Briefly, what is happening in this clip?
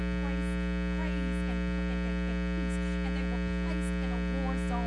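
Steady electrical mains hum with a dense stack of overtones, carried through the sound system or recording line.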